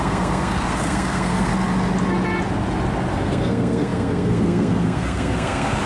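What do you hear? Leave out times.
Heavy diesel trucks passing on a road: steady engine running and tyre noise from the passing traffic.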